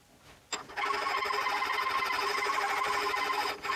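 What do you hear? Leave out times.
Hand file worked over a metal part held in a vise.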